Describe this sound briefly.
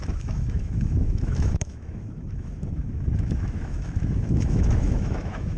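Wind buffeting a chest-mounted camera's microphone as a mountain bike rattles down a dry dirt trail.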